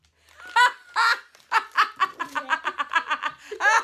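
A woman and a young boy laughing together. They start after about a second of quiet, and the laughter comes in quick, regular pulses.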